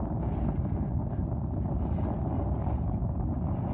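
Steady low rumble of a boat's engine running, mixed with wind on the microphone.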